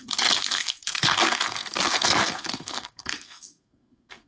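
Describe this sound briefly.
A 2023 Bowman Baseball hobby pack's foil wrapper being torn open and crinkled by hand.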